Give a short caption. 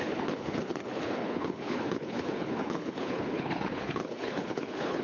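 Aerial fireworks display going off without a break.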